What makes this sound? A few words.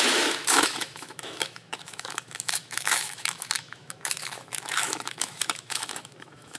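card pack wrapper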